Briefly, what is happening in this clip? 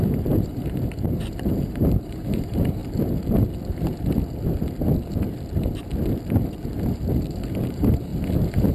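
Full-suspension mountain bike rolling over a gravel road: a dense low rumble of the tyres on the gravel with constant rapid knocking and rattling from the bike, and a few sharp ticks.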